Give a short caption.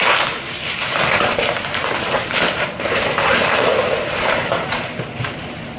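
Plastic bubble mailer rustling and crackling irregularly as hands open it and slide out a fabric drawstring bag.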